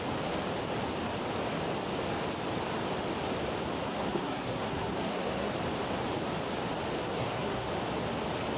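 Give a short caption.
Steady, loud rush of flowing river water.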